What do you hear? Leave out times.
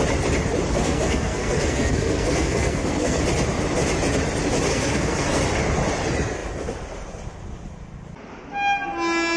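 Indian Railways express train passing at speed.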